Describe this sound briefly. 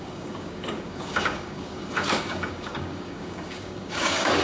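A few short scrapes and knocks.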